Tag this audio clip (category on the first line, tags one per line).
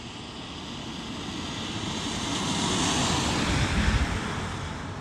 Sound effects > Vehicles
car
tampere